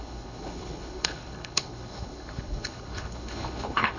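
A few faint, sharp clicks and taps over quiet room tone, two of them a half second apart about a second in and a small cluster of soft handling sounds near the end.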